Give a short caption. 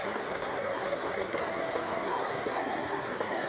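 Steady, even background whoosh of room noise, with no distinct events.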